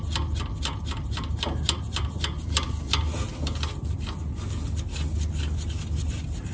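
A jam nut being spun by hand down the threaded steel adjuster rod of a Numeric shifter cable makes a run of light clicks and rubbing. The clicks are quick and close together for about three seconds, then thin out, over a steady low hum.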